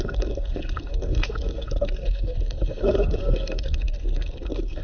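Underwater water ambience: steady bubbling and churning water with many small pops.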